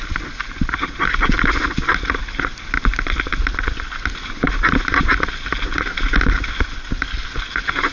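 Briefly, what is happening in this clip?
Mountain bike ridden over rough forest singletrack, heard from a camera on the handlebars: continuous tyre rumble and rattling, with frequent sharp knocks from roots and rocks.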